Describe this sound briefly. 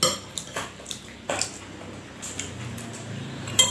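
Metal spoon clinking and scraping against a ceramic plate while scooping rice, a series of sharp separate clinks.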